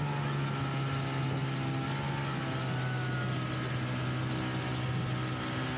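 Motorboat engine running at a steady cruising speed, its note constant throughout, over the hiss of the boat's wake.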